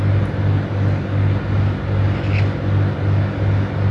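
A low, steady mechanical hum with a regular throb about two to three times a second, like a running motor of a household machine.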